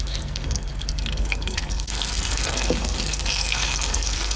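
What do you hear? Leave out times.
Peeled hard-boiled eggs frying in hot ghee in an aluminium karahi, turned with a wooden ladle.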